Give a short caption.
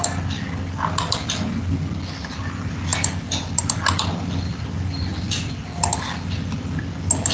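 Irregular clicks of a computer mouse and keyboard, often in quick pairs or triples, heard through a video-call microphone over a steady low hum.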